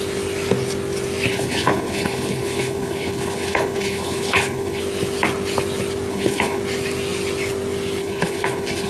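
Paintbrush rubbing softly over paper while blending wet paint, with several small ticks scattered through, over a steady faint hum.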